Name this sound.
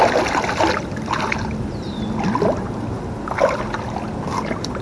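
handling noise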